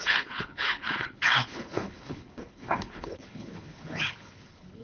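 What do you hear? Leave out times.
French bulldog vocalising while playing.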